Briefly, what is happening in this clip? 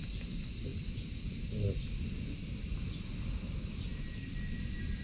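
Steady chorus of cicadas, an even high-pitched drone that does not let up, over a low rumble, with a few faint ticks.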